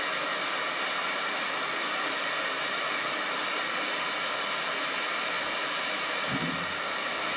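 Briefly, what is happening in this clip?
Propane torch burning with a steady hiss.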